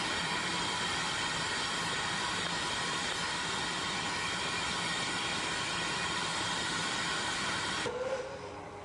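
Hunslet saddle-tank steam locomotive letting off steam: a loud, steady hiss that cuts off suddenly about eight seconds in.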